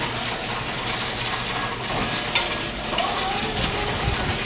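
Pennies being fed into a Coinstar coin-counting kiosk: a steady, dense rattle of coins running through the machine, with a couple of sharper clinks about halfway through.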